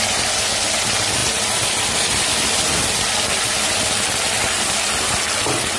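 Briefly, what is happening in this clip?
Wet ground spice paste dropped into hot mustard oil in a kadai.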